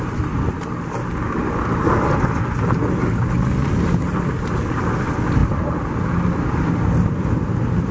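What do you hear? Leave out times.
Car driving slowly over a snowy lane: a steady low engine hum with tyre and road rumble.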